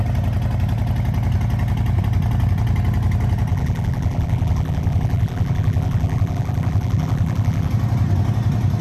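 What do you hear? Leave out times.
Harley-Davidson Fat Boy 114's Milwaukee-Eight 114 V-twin idling steadily, with a deep low rumble.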